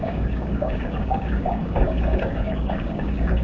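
Butter starting to boil in a pan: faint, scattered little pops and crackles over a low steady hum.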